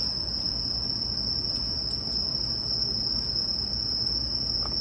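Crickets singing in a steady, unbroken high-pitched trill over a low, even background rumble.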